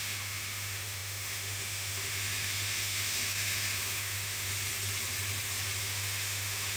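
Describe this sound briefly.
Sliced onions sizzling in hot oil in a frying pan as they are stirred.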